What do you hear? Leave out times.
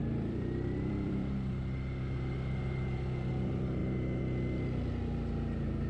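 ATV (quad bike) engine running under way, its note rising and falling with the throttle.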